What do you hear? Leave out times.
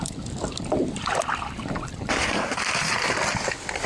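Leftover charcoal lumps tipped from a paper bag onto a small wood fire.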